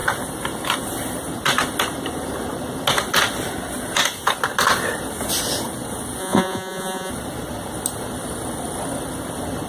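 Computer keyboard keys tapped in short, irregular clusters, a few keystrokes at a time, with one louder click about six and a half seconds in; the last few seconds are mostly quiet.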